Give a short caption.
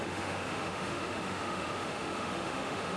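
Potato-handling machinery (conveyors and a seed potato cutter) running steadily, a constant mechanical hum with a few steady whining tones.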